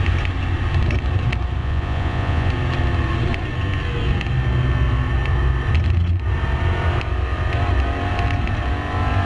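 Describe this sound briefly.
Race car engine at speed, its pitch rising and falling as it accelerates and slows, with several brief breaks in the sound, over a steady heavy low rumble.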